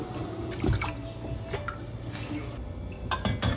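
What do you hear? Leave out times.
Kitchen sounds: a wall cabinet door knocks shut.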